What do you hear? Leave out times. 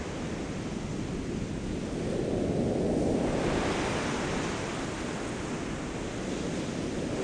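Ocean surf breaking on a beach: a steady rush of waves that swells and eases in about three slow surges.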